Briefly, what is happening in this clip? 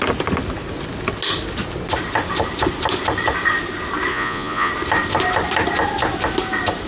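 Kitchen knife chopping on a wooden cutting board, cutting carrot.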